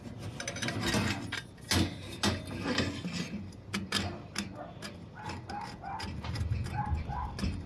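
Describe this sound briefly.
Small metal clicks and light rattles as a replacement thermocouple's copper lead and brass fittings are handled.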